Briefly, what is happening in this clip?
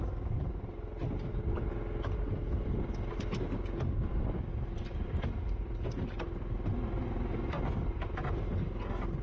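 A motor on a fishing boat running steadily, with scattered sharp knocks and clicks of handling on deck.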